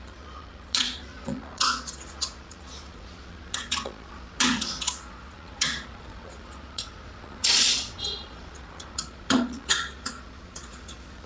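Plates and parts of a Vespa scooter clutch being fitted into the metal clutch basket by hand: a dozen or so short metallic clicks and clinks at irregular intervals, with one longer scrape about seven seconds in.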